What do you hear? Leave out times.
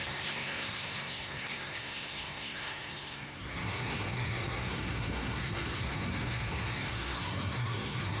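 Electric angle grinder running against steel.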